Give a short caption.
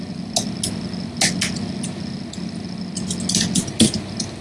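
Computer keyboard keys clicking in an irregular run of keystrokes as a terminal command is typed, over a faint steady hum.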